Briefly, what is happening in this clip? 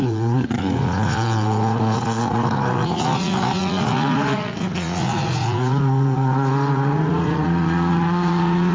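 Autocross cars of the 2000 cc class racing on a dirt track at full throttle. Their engine notes climb and drop repeatedly as they shift gear and lift.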